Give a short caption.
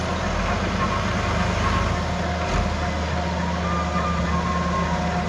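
Heavy diesel engines of an excavator and a mud-stuck dump truck running with a steady low drone.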